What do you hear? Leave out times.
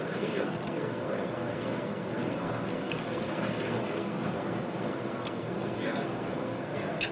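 Indistinct chatter of several people talking in the background, too far off to make out words, with a few sharp clinks and clicks scattered through it.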